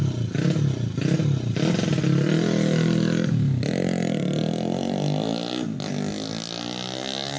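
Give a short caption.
Bored-out Honda Supra X single-cylinder four-stroke engine (100 cc enlarged to 130 cc) on a drag bike, revved in repeated quick blips.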